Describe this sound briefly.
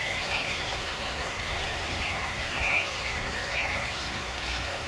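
Shallow river running over a gravel bed, a steady rush of water, with small birds chirping over it and a low rumble now and then.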